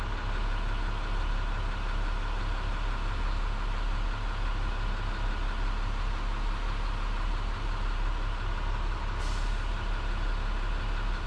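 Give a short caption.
MaxxForce DT inline-six diesel of an IC CE school bus, heard from the driver's seat, running steadily at idle.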